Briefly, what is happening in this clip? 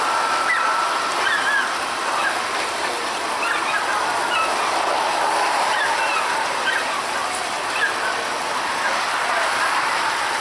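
Coal cars of a freight train rolling past.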